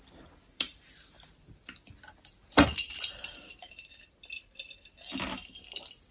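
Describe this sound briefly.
Sparse, quiet eating and drinking sounds: chewing, and a clear glass clinking as a drink is sipped from it.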